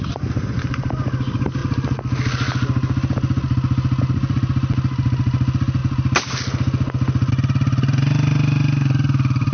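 Small motorcycle engine running with a steady, fast pulsing beat, a little louder near the end. A single sharp knock about six seconds in.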